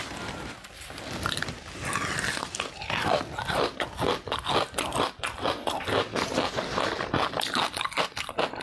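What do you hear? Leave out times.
Green-coloured ice rings with powdery frost inside being bitten and chewed.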